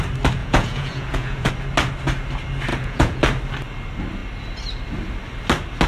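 Boxing gloves striking leather focus mitts: sharp slaps in quick combinations of two and three through the first half, a pause, then one more strike near the end. A steady low hum runs underneath for the first half.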